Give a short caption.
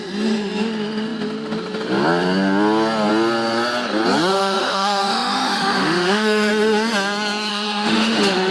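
Small two-stroke motocross bikes revving hard, several engines rising and falling in pitch as riders accelerate and shift through the gears, over a steady engine drone.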